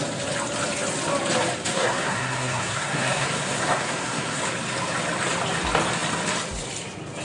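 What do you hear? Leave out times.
Water from a kitchen tap running into a steel sink as dishes are rinsed and the sink is wiped down, with a few small knocks of handling.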